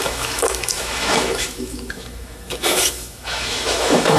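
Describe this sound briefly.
Light clicks and rustles of food being handled with a plastic fork on a wooden tray.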